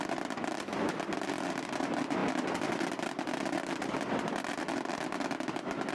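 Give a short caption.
Daytime fireworks.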